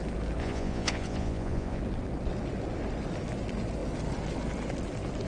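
Portable camping gas stove burner running steadily, an even hiss, with one sharp click about half a second in.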